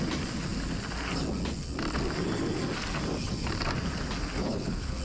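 Wind buffeting the microphone, with the rumble of mountain bike tyres rolling down a dirt jump trail.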